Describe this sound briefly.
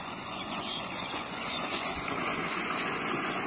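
Water gushing up under strong pressure from an irrigation pipeline outlet and splashing into a field channel: a steady rushing noise that slowly grows louder.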